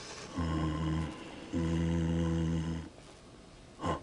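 Two low, wordless male grunts, a shorter one about half a second in and a longer one about two seconds in: two zombies' grunted attempt at conversation.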